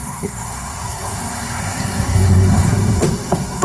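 Knocks on a hollow plastic Halloween skull prop, three sharp ones about a third of a second apart near the end. A faint low hum swells about halfway through.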